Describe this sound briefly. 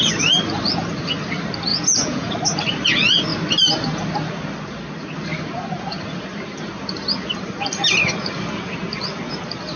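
Songbirds chirping.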